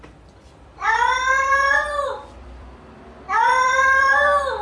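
Domestic cat meowing: two long, drawn-out meows, each about a second and a half, the pitch rising slightly and then dropping at the end.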